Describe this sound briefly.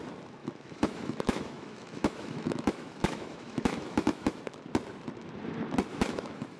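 Firework barrage cake (Primed Pyrotechnics Roll the Dice) firing without a break.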